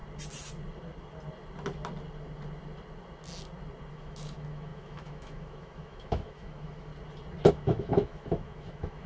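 Steady low hum with a few brief rustles, then a string of sharp knocks and clicks in the last few seconds: tools being handled and picked up.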